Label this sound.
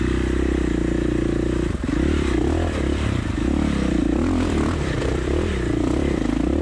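dirt bike engine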